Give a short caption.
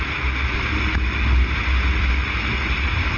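Honda Civic Type R (EK9) driving at speed, heard mostly as heavy wind buffeting and road rumble on an outside-mounted camera's microphone.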